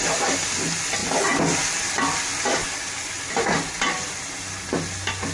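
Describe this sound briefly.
Raw chicken pieces sizzling in hot oil in a metal pot while a metal spoon stirs them.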